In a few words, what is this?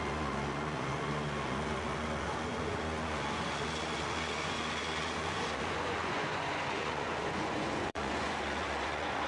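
vehicle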